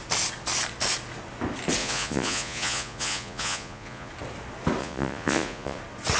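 Aerosol can of spray paint spraying in many short hissing bursts, a fraction of a second apart.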